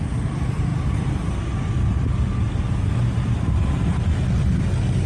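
Steady low outdoor rumble, with a faint tone holding for a second or two partway through.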